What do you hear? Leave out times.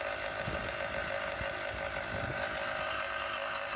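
Two-stroke motorized-bicycle engine kit with a chrome expansion-chamber exhaust, idling and revved a few times.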